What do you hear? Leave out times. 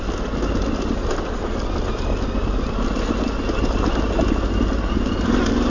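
Yamaha Ténéré 700's 689 cc parallel-twin engine running steadily as the bike is ridden, with scattered sharp clicks and knocks.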